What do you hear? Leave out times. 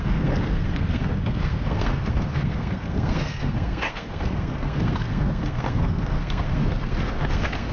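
Wind buffeting the microphone of a camera on a mountain bike riding a dirt forest trail, over a steady rumble of tyres on the ground, with scattered knocks and rattles as the bike goes over rough terrain.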